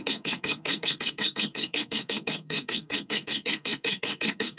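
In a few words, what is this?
file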